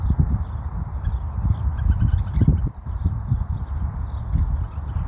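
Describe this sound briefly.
Bulbuls chirping and twittering in short high notes.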